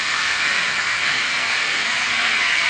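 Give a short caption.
Trix Express model trains running on the layout's track: a steady whirring, rolling noise that stays even throughout, with no separate rail clicks standing out.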